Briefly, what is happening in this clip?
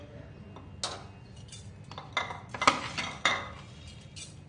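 Mashed potato and chopped onion being mixed by hand on a plate.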